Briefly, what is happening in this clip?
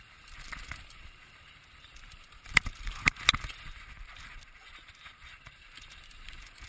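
Mountain bike ridden downhill over a rough dirt and leaf-covered trail without its chain: tyre noise and rattling of the bike, with several sharp knocks as it hits bumps and roots.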